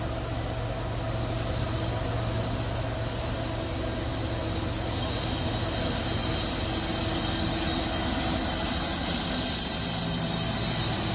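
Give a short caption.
CSX freight train's diesel locomotive approaching, its engine hum growing steadily louder.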